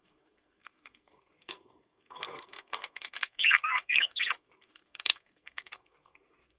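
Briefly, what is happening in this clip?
Budgies chirping now and then.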